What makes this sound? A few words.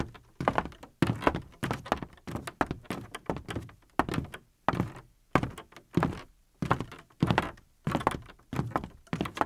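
footsteps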